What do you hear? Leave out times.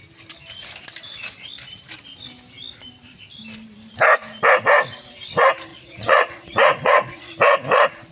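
Dry bamboo stems and leaf litter rustling and crackling.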